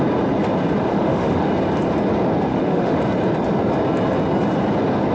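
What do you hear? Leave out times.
Steady cabin noise of an Embraer 170 climbing out: the roar of its wing-mounted GE CF34 turbofans and rushing air, heard from inside the cabin at the window seat over the wing. The level is even throughout, with faint steady whining tones above the roar.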